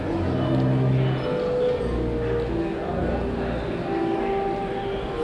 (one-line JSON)
{"title": "Südviertel, Essen, Deutschland - essen, philharmonie, alfred krupp concert hall, orchestra rehearsal", "date": "2014-06-03 12:00:00", "description": "Im Alfred Krupp Saal der Philharmonie Essen. Der Klang einer Probe des Sinfonieorchesters Teil 3 - Ende der Probe - Pause\nInside the Alfred Krupp concert hall. The sound of a rehearsal of the symphonic orchestra - part 3 - end of the rehearsal - break\nProjekt - Stadtklang//: Hörorte - topographic field recordings and social ambiences", "latitude": "51.45", "longitude": "7.01", "altitude": "104", "timezone": "Europe/Berlin"}